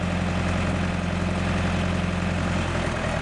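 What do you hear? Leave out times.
John Deere 310A backhoe's 4219DT 3.6-litre four-cylinder diesel engine running steadily.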